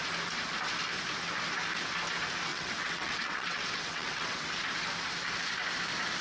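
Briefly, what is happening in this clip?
Cassiterite sand processing plant running: a steady wash of machinery rattle and flowing slurry water from the jig separator and sand chute, with a steady motor hum underneath.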